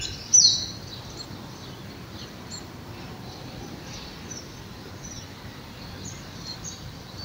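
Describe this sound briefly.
Small birds chirping in the background.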